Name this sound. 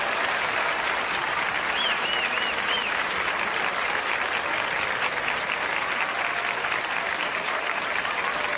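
applause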